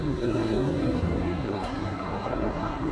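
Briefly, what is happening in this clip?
On-ride sound of a Premier Rides SkyRocket II roller coaster: wind rushing over the microphone and the train rumbling on the track.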